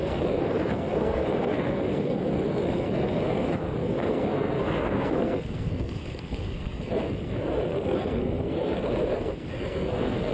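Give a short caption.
Heavy wind rushing and buffeting against a helmet-mounted action camera's microphone, a steady low rumble with brief dips, as heard in wingsuit flight.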